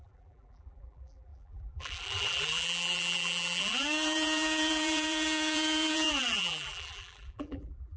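Ridgid JobMax oscillating multi-tool with a semicircular saw blade switched on. Its buzzing whine rises in pitch, steps up to a higher speed, holds steady for about two seconds, then winds down as it is switched off. A couple of clicks follow near the end.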